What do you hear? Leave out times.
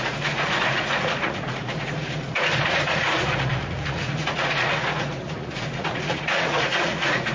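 Ore and rocks trickling from an excavator bucket into a steel feed hopper, a dense crackling rattle, over the steady drone of the excavator's engine.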